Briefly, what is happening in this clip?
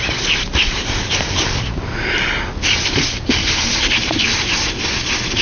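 A person blowing a series of soft, breathy puffs of air close to a ginger kitten's face, the kitten sniffing at her lips.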